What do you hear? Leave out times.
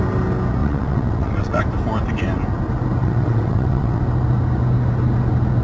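Engine drone heard inside the cab of a Toyota Tacoma, its 3.5-litre V6 pulling steadily in drive.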